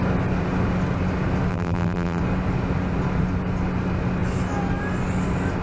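Car cabin road noise at highway speed on wet pavement: a steady hiss of tyres and spray over a constant low engine drone.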